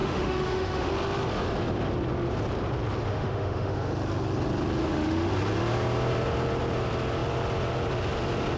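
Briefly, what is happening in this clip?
Crate sprint car's V8 engine at racing speed, heard from inside the car.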